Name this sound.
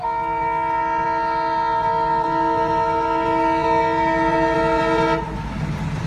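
locomotive horn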